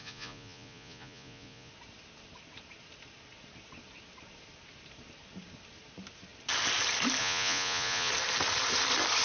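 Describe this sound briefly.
Curry frying in hot oil with a loud sizzle and a utensil knocking and scraping in the pan while it is stirred.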